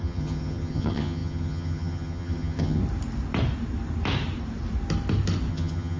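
Thin sheet-metal exhaust manifold gasket for an Isuzu 4HK1 being flexed and handled: a scattering of sharp clicks and ticks, the loudest about two-thirds of the way through, over a low steady background hum.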